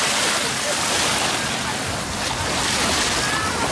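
Small waves washing up a coarse sandy shore and draining back, a steady hiss of surf that swells a few times.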